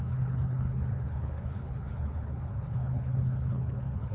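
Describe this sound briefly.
Steady low vehicle rumble with a hiss of noise over it.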